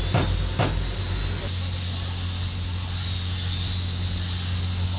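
A motor hums steadily under a constant hiss, with three sharp knocks about half a second apart in the first second.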